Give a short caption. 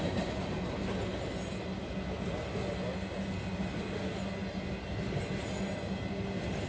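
Freight train passing close by.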